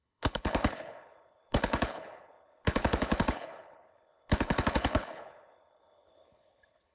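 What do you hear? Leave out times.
Full-auto M16 rifle chambered in 7.62x39 with a 10.5-inch barrel, firing five short bursts. Each burst trails off in echo, and the last two are the longest.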